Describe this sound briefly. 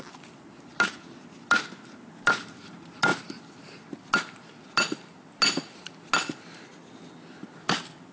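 Schrade SCHF1 fixed-blade knife chopping into hard, dead wood.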